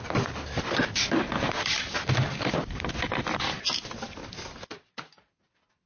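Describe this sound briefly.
Bar clamps and F-clamps being set and tightened on a plywood bent-lamination form: irregular clicks and knocks of metal clamp parts against the wood.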